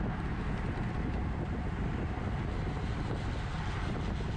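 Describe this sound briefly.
Steady wind rush on the microphone of a camera riding on a racing bicycle at speed.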